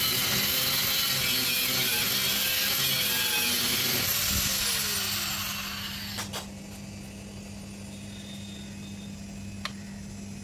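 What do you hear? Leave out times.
Angle grinder with a cutting disc slicing through the steel shell of an air-conditioner compressor: a loud, steady, hissing cut with the motor's whine held under load.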